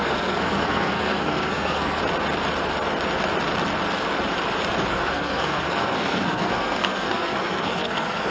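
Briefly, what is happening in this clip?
Heavy rain on a moving kei van and its tyres hissing on the wet road, heard from inside the cabin as a steady rushing noise over a low hum.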